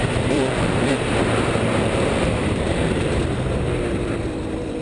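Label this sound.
dirt bike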